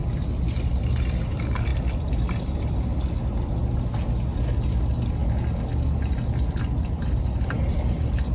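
Pre-mixed 50:1 two-stroke fuel pouring steadily and faintly from a metal can's spout into the fuel tank of a two-stroke pole saw.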